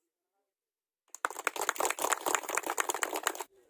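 Silence, then about one and a half seconds in, a group of people clapping their hands for about two seconds.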